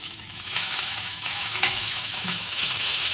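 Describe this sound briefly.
Eggplant pieces sizzling as they shallow-fry in a little oil in a metal kadai, with a metal blade scraping and turning them.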